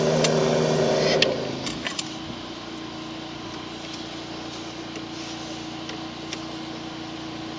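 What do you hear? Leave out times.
Hydro jetter's engine and pump running steadily.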